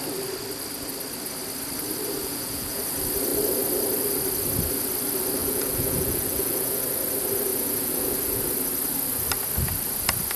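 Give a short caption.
Crickets and other insects chirring steadily.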